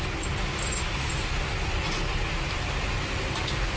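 Steady low rumble of a pan of detergent water heating on a gas burner, with a few faint scattered ticks.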